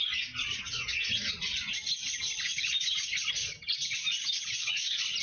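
Many budgerigars chirping and chattering at once: a dense, steady, high twittering, with a brief lull about three and a half seconds in.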